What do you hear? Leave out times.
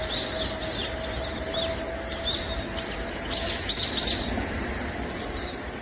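Birds chirping.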